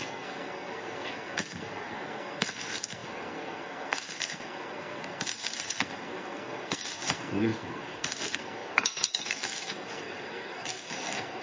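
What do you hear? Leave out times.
Stick arc welding on a scooter's steel front-mudguard bracket.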